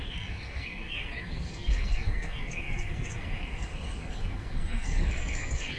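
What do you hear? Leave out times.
A chorus of many small birds chirping and chattering continuously, over a steady low rumble.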